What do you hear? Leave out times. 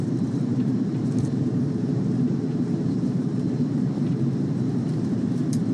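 Steady low drone of an airliner cabin on approach with flaps extended: engine and airflow noise heard from a seat over the wing, with a few faint clicks.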